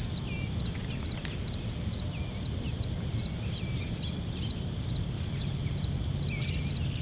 Morning sounds from a field overlooking the Meramec River.
Missouri, United States of America, 11 October 2020